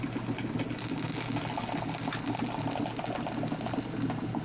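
Curdled milk and whey poured from a stainless steel pot onto filter paper in a strainer, splashing and trickling most densely from about a second in until past the middle, as ricotta curds are strained off the whey. A steady low hum runs underneath.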